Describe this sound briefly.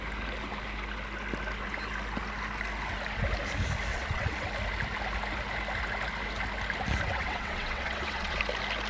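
Small waterfall pouring into a stream pool: steady rushing water.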